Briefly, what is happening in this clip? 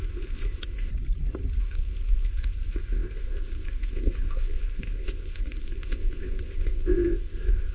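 Moving water heard through an underwater camera: a steady low rumble with gurgling and scattered sharp clicks.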